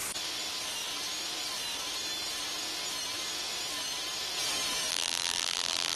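Table saw running at full speed and cutting the corners off a teak board pushed through on a sled, a steady high whine over the noise of the blade in the wood. About four and a half seconds in it grows louder.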